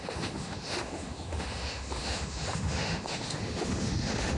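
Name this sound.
footsteps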